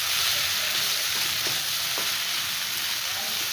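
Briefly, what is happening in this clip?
Spiced onion-tomato masala sizzling in oil in a nonstick pan as a spatula stirs and scrapes it round, with light scattered scrapes; the masala is being fried down (bhuna) until cooked. The sizzle slowly gets quieter.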